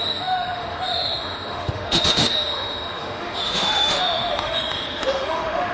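Crowd chatter echoing in a large gymnasium, with two short shrill bursts about one and a half and three and a half seconds in.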